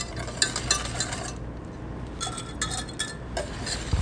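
Wire whisk stirring liquid in a stainless steel saucepan, with faint scattered clinks of metal on metal, a few ringing briefly in the second half.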